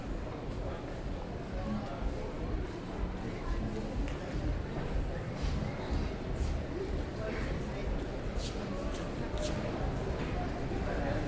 coming from Gautrain Station walking over into Park Station...